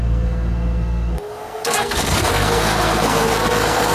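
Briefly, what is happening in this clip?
Caterpillar 246C skid steer's diesel engine running, first idling steadily.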